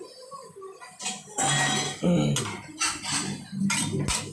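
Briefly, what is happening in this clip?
A metal utensil clanking and scraping against a large metal pan as a batch of rice vermicelli with tofu and vegetables is tossed. The clanks come irregularly, in quick clusters.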